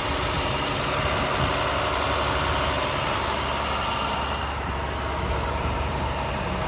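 Diesel engine of a 2009 International 4400 truck idling steadily, which the inspector reports as showing zero blow-by at the open oil filler. The sound drops a little about four seconds in.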